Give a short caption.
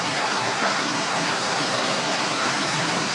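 Steady, even background hiss with no distinct calls or knocks.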